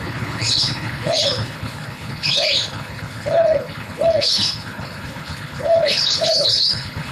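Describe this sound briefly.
Caged spotted dove (Kelantan derkuku) cooing in short, slightly falling notes, phrase after phrase in small groups. Higher chirps from other small birds come in bursts between the phrases.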